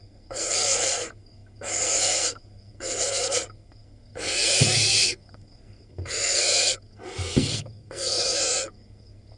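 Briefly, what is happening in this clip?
Barn owl nestlings screaming.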